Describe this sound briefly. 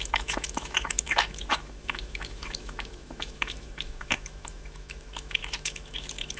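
Kitten chewing and licking raw meat from a bowl, close up: a fast, irregular run of wet clicks and smacks that thins out briefly a couple of times.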